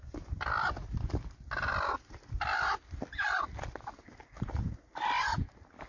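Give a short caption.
Chickens calling.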